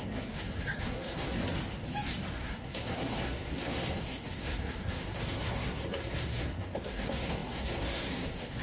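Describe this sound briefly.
Freight train's wagons loaded with semi-trailers rolling past: a steady rumble of steel wheels on rail, with repeated clacks as the wheels cross rail joints.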